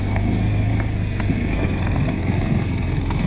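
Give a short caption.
Motorcycle on the move: a steady engine drone with rough road noise.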